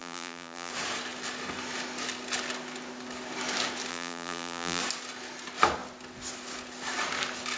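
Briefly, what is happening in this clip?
Hands kneading crumbly shortcrust dough with chopped nuts and candied cherries on a wooden tabletop: a steady rustling and squishing of the crumbs, broken by several sharp knocks against the table.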